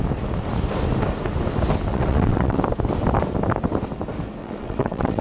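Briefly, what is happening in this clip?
Running noise of a moving passenger train heard from an open coach door or window: a steady rumble with rattling clicks from the coach and wheels, and wind rushing over the microphone.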